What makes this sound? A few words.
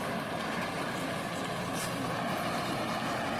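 dump truck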